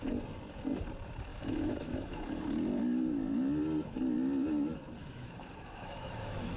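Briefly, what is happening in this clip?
Dirt bike engine revving up and down as the throttle is opened and closed on a trail ride, over steady rushing noise.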